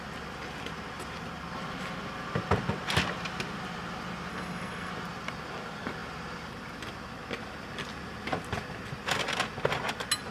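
Knocks and bumps of gear being set into a police car's trunk, a few about two and a half seconds in and a denser run near the end, over a low steady engine hum. The loudest hit comes at the very end: the trunk lid slamming shut.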